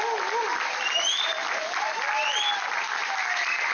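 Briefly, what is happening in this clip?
Applause from audience and performers, steady throughout, with cheers and whoops rising over the clapping.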